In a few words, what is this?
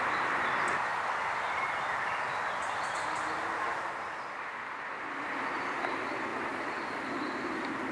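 birds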